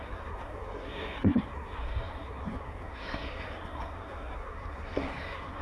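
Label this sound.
beehive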